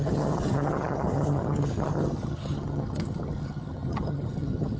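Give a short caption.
Fishing boat moving across a lake under power.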